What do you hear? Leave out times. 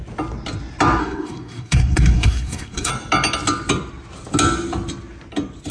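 A wrench on the 13 mm bolts of a wheel-bearing retaining plate, clicking and clinking against the metal as the bolts are loosened. The clicks are sharp and irregular, a few of them ringing briefly.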